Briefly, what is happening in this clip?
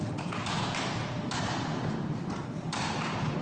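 Footsteps on a hardwood floor.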